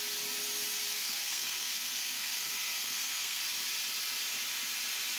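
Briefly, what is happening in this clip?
CNC plasma cutter torch firing and cutting sheet metal: a loud, steady hiss of the plasma arc and its air jet.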